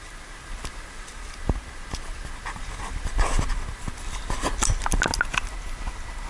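Footsteps in rubber boots on a muddy, brushy creek bank, uneven knocks and scuffs, with a quick cluster of sharp clicks and knocks about four and a half seconds in.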